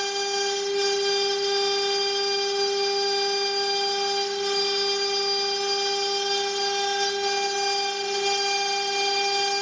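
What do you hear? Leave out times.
High-speed electric spindle of a CNC wood router milling aluminium sheet: a loud, steady whine at one pitch with overtones and a hiss of cutting.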